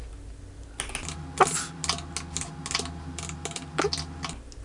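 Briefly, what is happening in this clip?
Computer keyboard typing: scattered, irregular keystrokes as code is entered in an editor.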